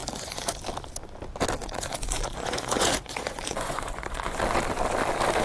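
Plastic bag of fish food crinkling and rustling as it is handled to refill a pond feeder, with a few sharp clicks. It gets louder near the end.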